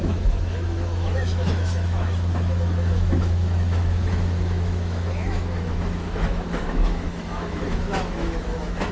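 Steady low rumble of a train, loudest in the middle, with voices talking in the background.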